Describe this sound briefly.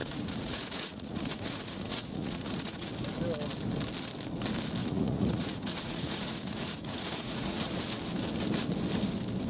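Heavy wind-driven rain and hail hitting a vehicle's windshield and body in the rear-flank downdraft of a tornadic thunderstorm, with many sharp pelting impacts over a steady downpour. Gusting wind buffets the vehicle, swelling and easing over the roar.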